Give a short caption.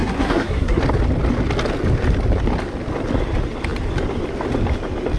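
Wind rushing over the microphone of a mountain biker's camera while riding a trail, with frequent knocks and rattles from the bike going over rough ground.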